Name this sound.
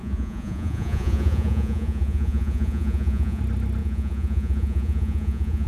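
car engine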